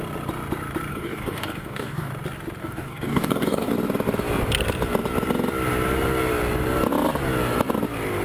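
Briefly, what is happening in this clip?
2001 Honda CR250's single-cylinder two-stroke engine, fitted with a Steahly 10 oz flywheel weight, revving up and down again and again as the bike is ridden along a tight woods trail.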